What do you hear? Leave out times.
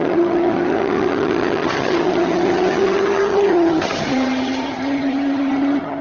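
Hillclimb race cars going up the course one after another, engines revving hard with the pitch climbing and dropping at each gear change.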